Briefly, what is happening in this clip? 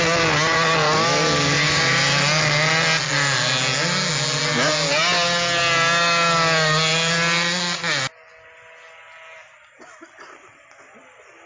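Two-stroke race motorcycle engines revving hard, their pitch rising and falling with throttle and gear changes.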